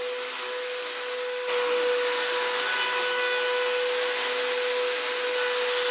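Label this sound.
vacuum cleaner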